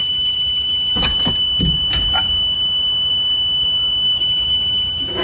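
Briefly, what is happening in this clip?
Smoke alarm sounding one continuous high-pitched tone.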